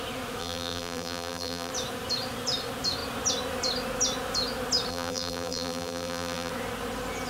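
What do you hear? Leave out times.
Many honeybees buzzing as they forage on tree blossom: a steady, low, even hum.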